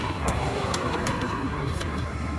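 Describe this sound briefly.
Steady road-traffic rumble, with light, irregular metallic clicks and rattles from a hand-cranked roller press as a dried squid is fed through its rollers and flattened.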